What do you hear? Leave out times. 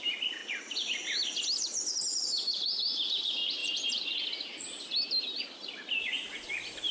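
Birds singing: many overlapping high chirps, whistles and trills.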